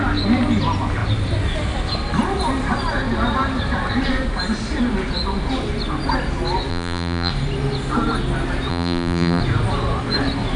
Ln., He 1st Rd., Zhongzheng Dist., Keelung City - Small roadway
Small roadway, In front of the temple, TV broadcast audio
Keelung City, Taiwan, 4 August 2016